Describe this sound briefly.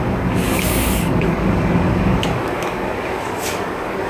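Plastic ladle stirring and scooping soup broth in a plastic container: light clicks and knocks against the tub.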